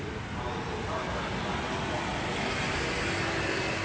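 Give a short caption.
Steady low rumble of motor vehicles and street traffic, with faint voices in the background.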